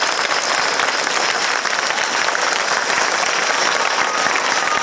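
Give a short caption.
Large crowd of schoolchildren applauding, with steady, dense clapping throughout.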